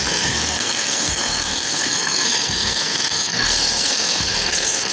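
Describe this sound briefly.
Loud, steady hiss with a faint whine as the quad's swing arm bolt is cleaned.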